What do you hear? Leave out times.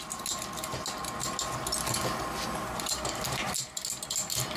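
Small metallic clicks and clinks of a tool working at a chrome Moen Posi-Temp shower valve handle, loosening it so it can be pulled off the valve stem.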